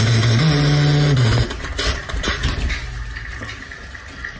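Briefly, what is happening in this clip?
A man's low wordless voice in short hums and drawn-out tones, with clicks and rustles from small plastic toy car parts and a paper leaflet being handled.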